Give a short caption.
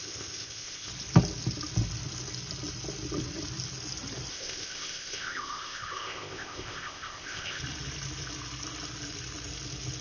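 Kitchen tap running steadily into a stainless-steel sink while cooked shell pasta is rinsed in a pot under the stream. A few sharp knocks cut through it.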